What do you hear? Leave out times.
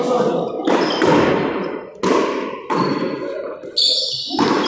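Frontón a mano rally: a hand-struck ball repeatedly smacking off the front wall and floor and off players' palms, a quick run of sharp knocks echoing in a large hall.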